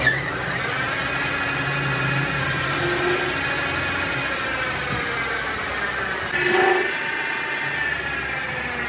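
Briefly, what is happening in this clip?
Workshop machinery running steadily with a low hum and a whine that drifts slowly in pitch.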